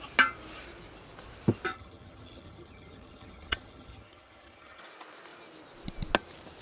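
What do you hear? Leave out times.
Scattered knocks and clicks of cookware and utensils as a lid comes off a large aluminium pot and rice is scooped with a spatula into a cut-glass bowl.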